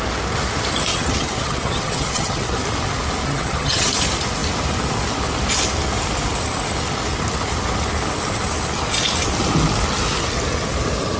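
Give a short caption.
Food sizzling steadily in a frying pan, with a few light scrapes and clicks of a utensil.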